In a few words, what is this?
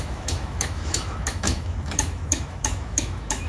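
turn signal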